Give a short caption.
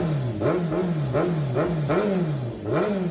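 Kawasaki Z900's inline-four engine, fitted with a short Villain slip-on exhaust, being blipped repeatedly at a standstill.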